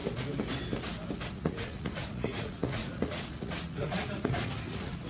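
Radish being julienned on a plastic mandoline slicer: rhythmic scraping strokes, about three a second, as the radish is pushed across the blades.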